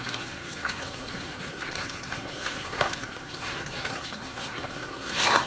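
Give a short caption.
Water poured from a plastic gallon jug into the tub of a Bubble Magic ice-water extraction machine, a faint trickle and splash into the ice.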